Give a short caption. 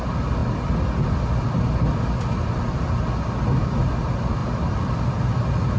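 Running noise heard inside a moving 700 series Shinkansen car: a steady low rumble of wheels and train that stays even throughout.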